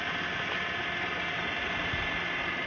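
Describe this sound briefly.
6x5-inch DC solar water pump running steadily: an even motor whine and hum, with a few sharp clicks along the way.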